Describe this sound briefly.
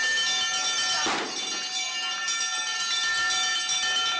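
Bells ringing continuously, several tones held steady, with a few short louder rushes of noise.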